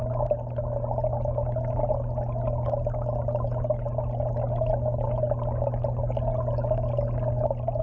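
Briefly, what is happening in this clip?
Steady, muffled rush and churn of water circulating from an aquarium waterfall, heard from underwater inside the tank, with a deep steady drone beneath it.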